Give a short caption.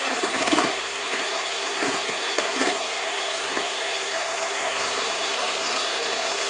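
Electric hand mixer running steadily, its whisk beaters whipping egg whites into meringue in a ceramic bowl, with the beaters now and then clicking against the bowl.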